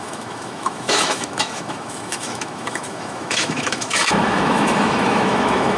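Puppies' paws tapping and scuffing on stone paving, with scattered light clicks and a sharper knock about a second in. About two-thirds through, a steady rushing noise sets in.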